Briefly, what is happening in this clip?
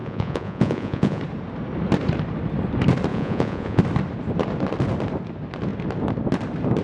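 Aerial fireworks shells bursting in a dense, unbroken barrage.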